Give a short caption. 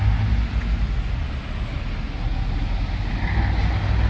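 Road traffic: cars, vans and trucks driving past, a steady rumble of engines and tyres.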